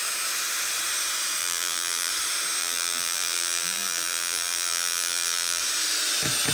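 Ryobi cordless drill driving a 2-inch screw through a couch leg's metal mounting bracket into the couch frame, motor running steadily at one speed and a little louder near the end.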